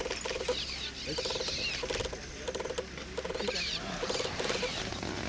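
African wild dogs twittering and squeaking as the pack feeds on a wildebeest: short chattering bursts about two to three a second, with thin high squeaks over them.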